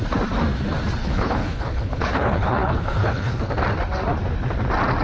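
Steady low wind rumble buffeting the rider's camera microphone while riding an electric motorcycle through traffic, with road and traffic noise underneath.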